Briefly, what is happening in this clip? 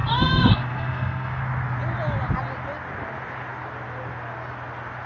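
Indistinct voices of coaches, players and spectators calling out across an open football field, in short scattered shouts over a steady outdoor background.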